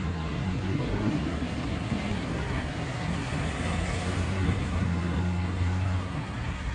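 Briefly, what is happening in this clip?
Steady road traffic: cars passing.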